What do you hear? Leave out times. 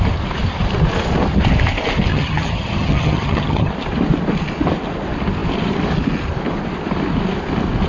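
Mountain bike riding a rough, muddy woodland trail: wind buffeting the camera's microphone, with tyre noise and scattered clicks and knocks from the bike over the rough ground.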